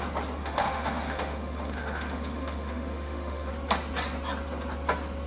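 Scattered clicks and light metallic knocks of steel pieces and tools being handled on a steel welding table, the sharpest about four seconds in and just after five seconds, over a steady low hum.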